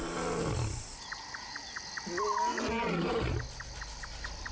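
Male African lion roaring: two long, falling calls, the louder one about two and a half seconds in. A faint, even ticking runs behind, about four ticks a second.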